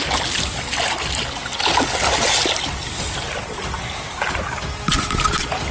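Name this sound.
fish splashing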